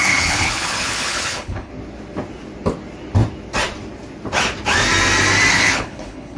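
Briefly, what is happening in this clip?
Cordless drill running in two bursts.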